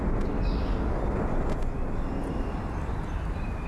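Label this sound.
traffic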